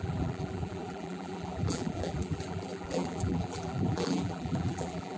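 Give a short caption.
Plastic toy parts being handled against a cardboard box and a wooden table: scattered sharp clicks and knocks, about half a dozen.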